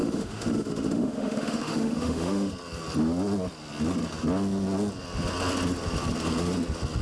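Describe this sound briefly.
Dirt bike engine accelerating on a trail, its pitch climbing in each gear and dropping at each upshift, several times over.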